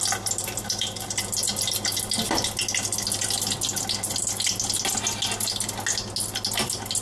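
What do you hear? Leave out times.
Hot mineral oil in a saucepan sizzling with a steady, dense crackle of tiny pops around pieces of laser-sintered nylon heating in it. The popping is taken to be moisture in the nylon boiling off.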